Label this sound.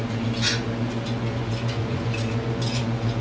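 engine parts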